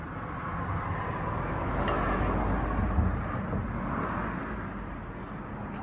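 A vehicle passing by: a smooth rushing noise with a low rumble that swells to a peak a couple of seconds in and slowly fades away. A sharp click comes at the very start.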